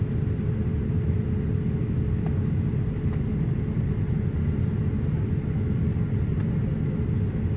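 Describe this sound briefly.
Steady low cabin drone of a Boeing 787-8 in flight, heard from inside the cabin: engine and airflow noise, with a steady hum running through it.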